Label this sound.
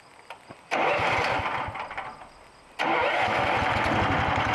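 sawmill engine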